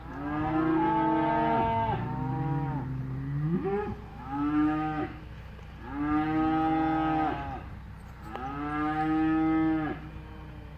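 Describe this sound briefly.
Cattle mooing.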